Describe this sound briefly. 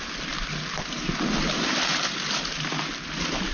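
Footsteps crunching through dry leaf litter and packs and bodies brushing through dense scrub, with a steady crackle and scattered sharp twig snaps.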